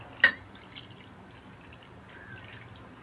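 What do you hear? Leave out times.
Steel cookware clanging.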